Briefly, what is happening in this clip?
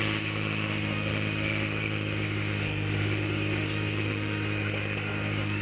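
Mahindra 265 DI tractor's three-cylinder diesel engine running steadily under load as it pulls a disc harrow through dry soil, holding an even pitch.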